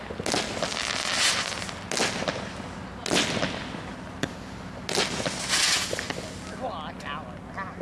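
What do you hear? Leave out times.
Consumer fireworks going off.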